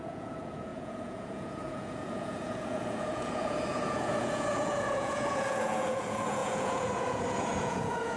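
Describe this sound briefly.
JR Yamanote Line E231-500 series electric train pulling into the platform and braking. Its motor whine falls steadily in pitch as it slows, over wheel and rail noise, and grows louder as the cars draw close.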